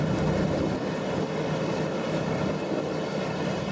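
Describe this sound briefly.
Boat engine running steadily, a constant drone that holds the same pitch throughout.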